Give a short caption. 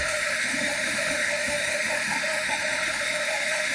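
Compressed air hissing steadily from a locked-on air chuck, the valve core removed, into a tubeless truck tyre whose bead is not yet seated. A faint steady tone sits under the hiss.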